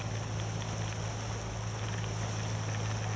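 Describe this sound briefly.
Outboard motor of a RIB running steadily at low speed (about 6 mph), a constant low drone, with rushing water and wind noise over it.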